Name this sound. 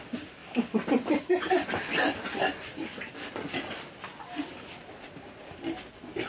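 pig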